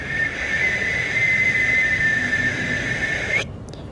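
A long, steady, high whistled note held for about three and a half seconds, which bends slightly upward just before it stops.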